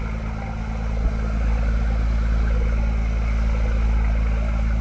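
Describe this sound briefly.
Fishing boat's engine running steadily underway, a constant low drone, with the rush of the churning wake.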